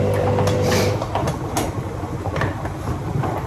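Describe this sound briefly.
Kitchen clatter.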